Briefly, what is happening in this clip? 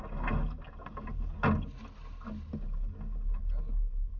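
Rustles and sharp knocks of a nylon cast net and its weighted edge being handled, gathered and thrown from a small boat, over a steady low rumble.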